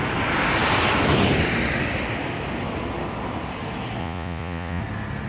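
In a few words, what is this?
motorcycle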